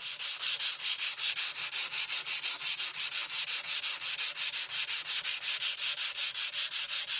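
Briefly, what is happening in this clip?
Sandpaper rubbed by hand along the rusty steel blade of an antique drawknife, in fast, even back-and-forth strokes.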